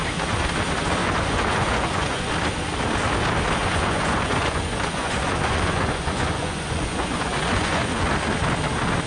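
A speedboat running fast: a steady rush of churning water and spray from the wake, with wind buffeting the microphone.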